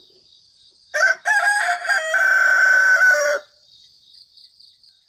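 A rooster crowing once, about a second in: a few short notes, then a long held final note. A faint, high-pitched chirping runs underneath.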